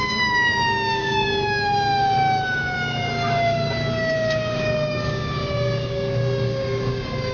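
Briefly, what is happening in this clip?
Fire engine siren wailing.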